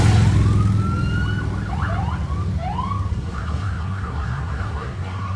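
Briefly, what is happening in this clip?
Police cars passing slowly and close by, their engines and tyres giving a steady low rumble that swells as each car goes past.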